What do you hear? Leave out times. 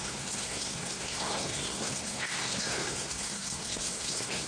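Rain water dripping and splashing off the edge of a rock overhang: a dense, irregular patter of separate drops.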